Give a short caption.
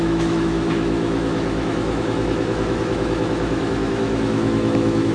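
Built-in wall air conditioner running: a steady, even hum.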